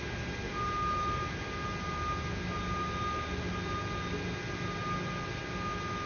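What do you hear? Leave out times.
Steady electrical hum and fan noise from a powered-up Haas ST-15Y CNC lathe as its control boots.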